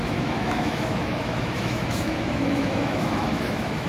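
Steady rumbling background noise of a large indoor shopping mall hall, with faint distant voices now and then.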